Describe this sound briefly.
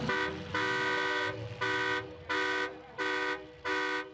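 Demolition derby car engines running and revving.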